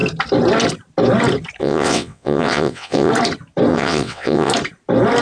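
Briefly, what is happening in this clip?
Brastemp 15 kg top-load washing machine agitating a full load.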